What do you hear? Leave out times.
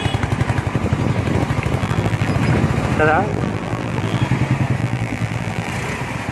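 Motorcycle engine running while riding, heard close from the bike itself as a steady, rapid, even beat.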